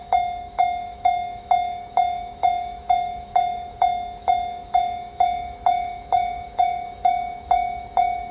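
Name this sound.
level crossing bell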